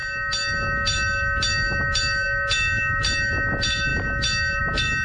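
A ship's bell on the foremast, rung by pulling its clapper lanyard: about two strikes a second, each ringing on into the next. This rapid ringing is the bell's sound signal for a vessel at anchor or aground in restricted visibility.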